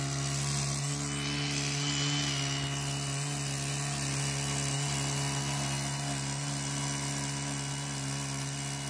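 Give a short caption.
Two-stroke chainsaw mounted in a homemade chainsaw mill, running steadily at full throttle as its chain rips lengthwise through a large log.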